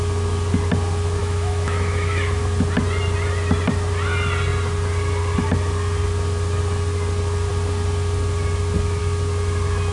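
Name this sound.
mouse click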